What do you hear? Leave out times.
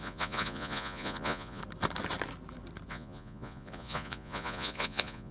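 Fingerboard truck packaging being torn open and crinkled by hand, in irregular bursts of rustling and tearing mixed with sharp clicks and taps.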